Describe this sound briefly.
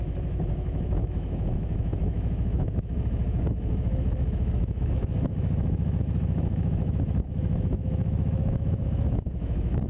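Motorcycle V-twin engines running at steady cruising speed on an open road, with heavy wind rumbling over the microphone. The engine note rises and falls gently as the riders ease on and off the throttle.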